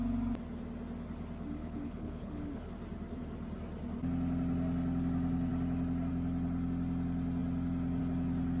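Narrowboat's diesel engine running steadily under way, a constant droning hum. Its level drops about half a second in, rises again about four seconds in, and falls away near the end.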